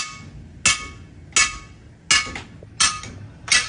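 Hand hammer striking metal on an anvil in a steady rhythm: six ringing blows, about one every three-quarters of a second.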